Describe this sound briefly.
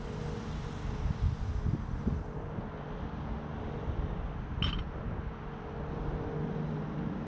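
Steady outdoor rumble of distant road traffic with a faint steady hum, broken by a few brief sharp ticks.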